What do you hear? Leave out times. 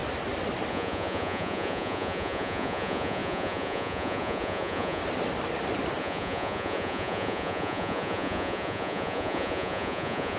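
Fast-flowing river rushing steadily, an even wash of running water with no change in its rush.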